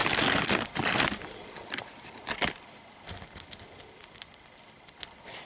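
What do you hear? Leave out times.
A small plastic bag of dry dog kibble crinkling and rattling as it is handled and shaken out, the pieces pouring onto carpet.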